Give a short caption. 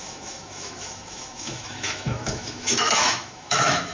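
Dough being kneaded and rolled by hand on a wooden cutting board, a faint regular rubbing.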